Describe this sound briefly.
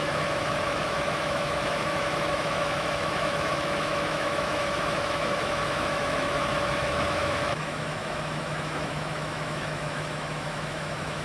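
Engine running steadily with a constant whine over a low hum.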